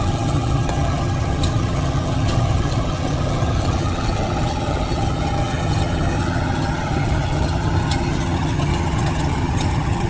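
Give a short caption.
Tractor engine running steadily as it pulls a rotavator bed-maker through tilled soil, growing slightly quieter as the tractor moves away.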